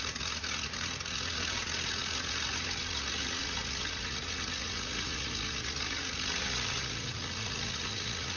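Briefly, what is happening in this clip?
Hercules HXD inline-six engine running steadily on a test stand, on its first run after a long restoration.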